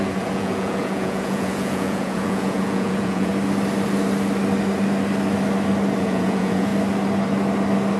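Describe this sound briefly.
A 1000 kVA diesel generator set, driven by a Shangchai SC33W1150D2 turbocharged V-type diesel engine, running at steady speed.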